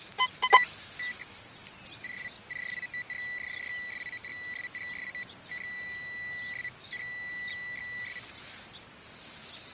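Handheld metal-detecting pinpointer sounding a steady high-pitched tone for about six seconds, broken by a few short gaps, as it is held over a buried target in the dug hole: here a bottle cap. A few short beeps come about half a second in.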